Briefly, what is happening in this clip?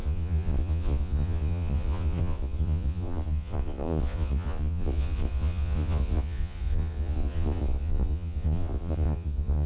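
Wind buffeting the microphone during a fast mountain bike descent, with a steady low rumble and frequent clicks and knocks from the bike rattling over rough dirt trail.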